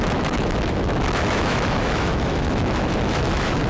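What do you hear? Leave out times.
Loud, steady wind noise buffeting the microphone of a motorcycle being ridden at speed, with the road and engine sound buried under it.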